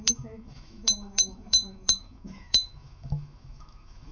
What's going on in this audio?
Soundscapes > Other
It kind of sound like a glass it is a pen with like metal that is on my backpack and the first thing that reminded me was like a wine glass with a fork
cupglass, fork, glass